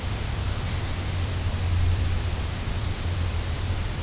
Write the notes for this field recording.
about two minutes of the inner space of the small church of saint peter, in st. peter ording; ca. zwei minuten stille, bei gleichzeitigem wind in der kirche st. peter in st. peter ording / ca. due minuti di silenzio dalla chiesa di san pietro di st peter ording, con qualche macchia del vento fuori dalla chiesa